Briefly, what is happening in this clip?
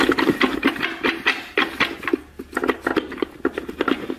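Fast metallic clicking and rattling as the forward drum of a 4L80E automatic transmission is twisted back and forth inside the case to seat it, its parts chattering against the clutch splines.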